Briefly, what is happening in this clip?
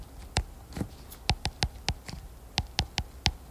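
Stylus tip tapping on a tablet's glass screen while handwriting Japanese characters.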